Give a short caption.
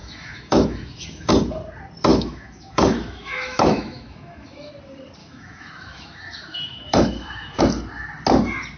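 A dumbbell slammed repeatedly onto a plastic USB pen drive on a stone countertop.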